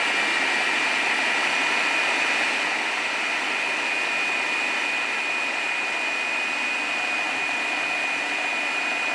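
Electric food chopper running at full speed, its motor giving a steady high whine as it blends a thin mix of cooked lentils and chicken korma into haleem.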